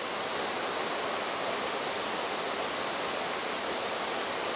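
Steady rush of flowing water, an even hiss-like noise that does not change.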